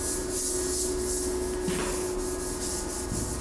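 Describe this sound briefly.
A hand rubbing back and forth across the glass of an interactive touchscreen board, erasing writing in a run of quick swishing strokes.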